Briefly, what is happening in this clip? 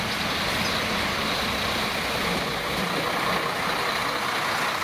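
Diesel multiple-unit railcars running slowly past with a steady engine drone and a low hum, along with wheel and running noise on the track.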